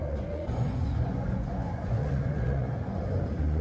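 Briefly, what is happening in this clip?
Handheld heat gun running steadily: a constant blowing noise with a low hum underneath.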